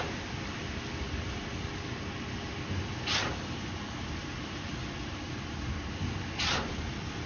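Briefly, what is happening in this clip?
An engine running steadily with a low rumble.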